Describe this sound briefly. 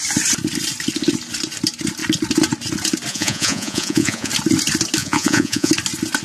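Salted climbing perch (koi fish) thrashing in a pot.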